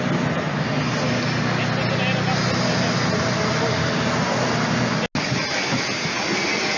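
Steady outdoor hum of distant traffic and site machinery with a low drone underneath. The sound drops out for an instant about five seconds in, where the recording cuts, then carries on.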